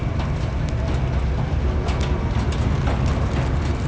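Camaro ZL1 and BMW M5 V8 engines idling side by side at the drag strip start line: a steady low rumble.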